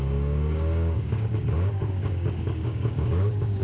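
Tuk-tuk engine running under way, heard from on board, its pitch rising and falling as it revs.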